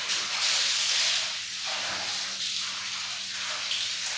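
Water splashing and dripping as wet laundry is wrung and worked by hand over a plastic bucket of water, swelling and fading several times as the cloth is twisted and dunked.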